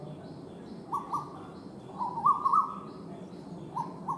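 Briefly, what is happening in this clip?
Male Asian koel calling.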